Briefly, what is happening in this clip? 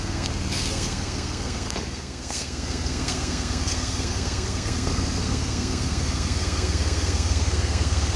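2010 Chevrolet Impala's 3.5-litre V6 idling steadily.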